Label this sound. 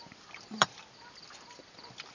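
metal dishes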